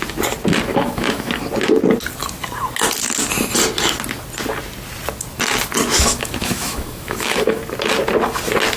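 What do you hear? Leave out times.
Close-miked biting and chewing of chocolate-coated Magnum Mini ice cream bars: the hard chocolate shell cracks in many sharp crunches, and chewing goes on in between.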